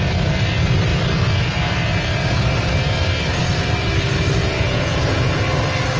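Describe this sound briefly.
Boeing 757 jet engines: a high whine with gliding tones.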